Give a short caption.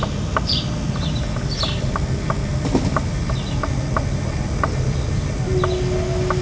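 Birds chirping in short runs of high, falling notes, two clusters of them, over a steady low outdoor rumble.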